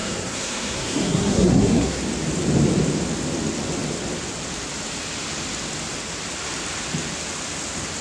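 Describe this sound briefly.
Thunder over steady rain.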